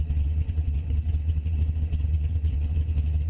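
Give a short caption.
Drag race car's engine heard from inside the cabin: it idles with a low rumble.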